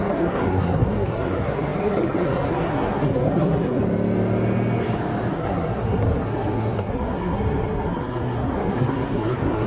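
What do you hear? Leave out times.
Bugatti Veyron's quad-turbo W16 engine heard from inside the cabin while it is driven hard on a track, with road and wind noise. Its pitch climbs and drops back several times as it accelerates and changes gear.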